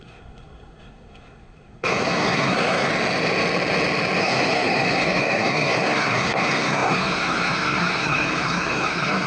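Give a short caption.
A sharp click of pliers on steel wire.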